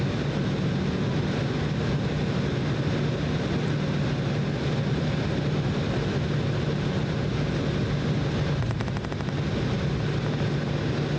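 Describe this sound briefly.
Cabin noise of an Embraer E190 airliner taxiing: its GE CF34-10E turbofan engines running as a steady low hum over a rumbling background.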